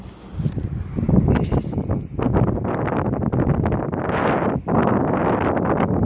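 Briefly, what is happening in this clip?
Wind buffeting the camera's microphone, a gusting rush that swells and drops.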